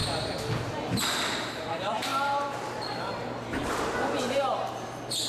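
Squash rally on a hardwood court: sharp hits of the ball off racket and walls, ringing in the enclosed court, with shoes squeaking on the wooden floor.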